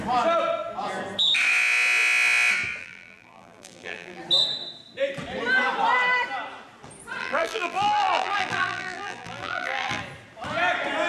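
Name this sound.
buzzer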